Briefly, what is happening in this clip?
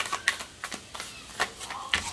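Tarot cards being shuffled by hand: a run of soft, irregular card flicks and taps.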